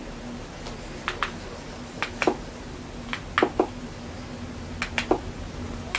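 Sharp plastic button clicks from a remote control, often in quick pairs or small clusters, about once a second, as buttons are pressed to move through a menu.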